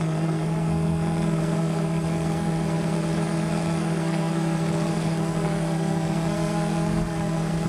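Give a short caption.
Blade 350 QX3 quadcopter's electric motors and propellers whirring, heard from on board.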